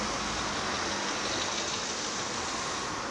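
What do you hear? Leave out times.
Road traffic on a multi-lane city street.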